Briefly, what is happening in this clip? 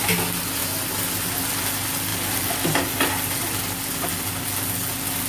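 Dosa batter frying in oil in a nonstick pan, a steady sizzle with a few light scrapes and taps of a steel spatula.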